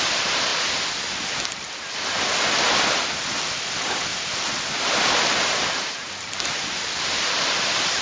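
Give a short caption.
Small waves breaking and washing up a sandy beach.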